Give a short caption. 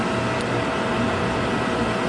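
Winch motor running steadily with a constant whine, hauling a bungee jumper back up on the cord.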